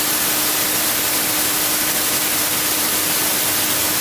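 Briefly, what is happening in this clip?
Corded jigsaw running steadily as it cuts through a plywood wall panel: a constant hiss with a faint steady hum underneath.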